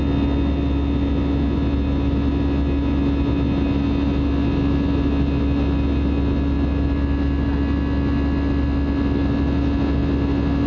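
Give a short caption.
Airbus A320 turbofan engine at climb thrust heard inside the cabin, a steady drone with several held tones: the buzzsaw noise of the fan blade tips running faster than sound.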